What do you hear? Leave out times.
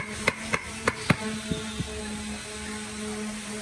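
Wooden mallet striking a wooden-handled chisel, chopping a mortise into a hardwood block.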